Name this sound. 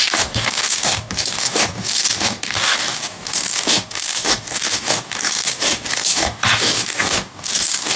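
slime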